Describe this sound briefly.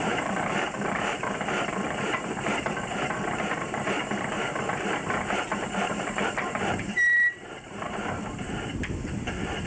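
1874 Lidgerwood single-drum, two-cylinder steam hoist running on steam, a rapid continuous run of exhaust beats with escaping steam.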